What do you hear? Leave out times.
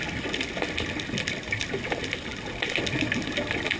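Underwater ambience picked up by the camera: a steady hiss with many irregular sharp clicks and crackles scattered throughout.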